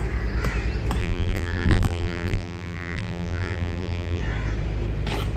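Birds calling in short, scattered calls, with faint regular knocks about twice a second from soldiers' boots marching on pavement.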